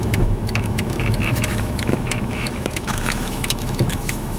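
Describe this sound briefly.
Car cabin noise while driving: a steady low engine and road rumble.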